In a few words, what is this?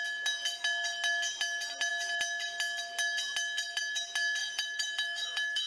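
bell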